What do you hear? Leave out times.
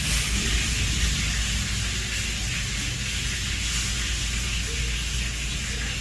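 A steady hiss with a low rumble underneath, unchanging throughout.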